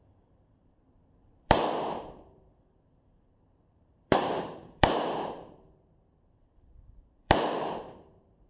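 Smith & Wesson Governor revolver fired four times: a shot about one and a half seconds in, two more in quick succession under a second apart around the middle, and a fourth near the end. Each report is sharp and dies away over about half a second.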